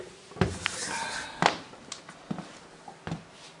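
An interior door pushed open by hand, with a short swish about a second in and a few sharp knocks spread through the next seconds as he walks through.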